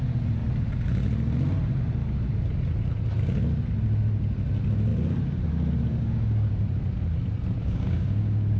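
A car engine running steadily nearby, a loud, low-pitched sound that wavers slightly in pitch without stopping.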